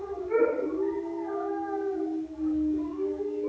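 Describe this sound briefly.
Several kennelled dogs howling together in a chorus, long held notes at different pitches overlapping and sliding.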